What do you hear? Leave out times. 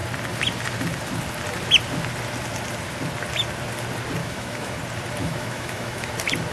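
Welsh Harlequin ducklings a few days old, peeping softly.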